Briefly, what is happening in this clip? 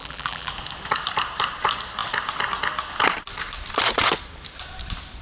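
Airsoft guns firing: scattered sharp single shots.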